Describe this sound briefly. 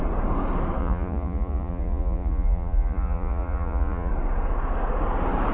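Road traffic heard from a motorcycle stopped at an intersection: a steady low engine rumble with several cars passing.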